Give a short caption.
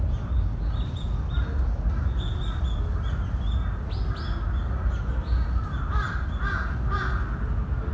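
Crows cawing repeatedly in short calls, some in quick pairs, over a steady low background rumble.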